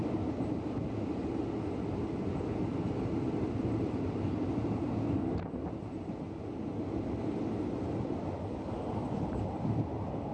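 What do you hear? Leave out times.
Train running at speed, heard from an open passenger-car window, with wheels clicking over rail joints; the hauling GE diesel-electric locomotive No. 4044 sounds its horn on two notes at once.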